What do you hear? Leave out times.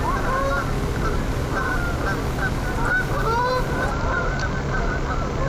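A flock of geese honking at a distance, many short calls overlapping without a break.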